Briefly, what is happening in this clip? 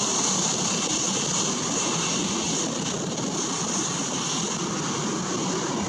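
Boeing 737-800's twin CFM56-7B turbofan engines running at taxi power: a steady high-pitched whine over a continuous rushing noise.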